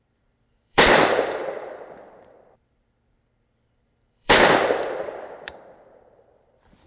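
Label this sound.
rifle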